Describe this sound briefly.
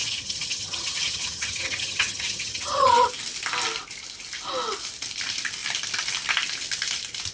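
Garden hose spraying water over a person's head and shirt, a steady splashing hiss, with a few short vocal cries mixed in.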